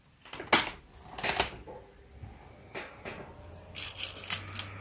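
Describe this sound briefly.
Ihagee Exakta camera's focal-plane shutter held open on a long exposure, with light handling rattles.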